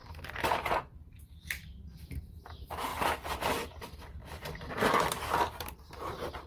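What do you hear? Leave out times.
Clear plastic blister packaging crinkling and clicking as it is handled, in several bursts of crackling rustle with short pauses between them, over a steady low hum.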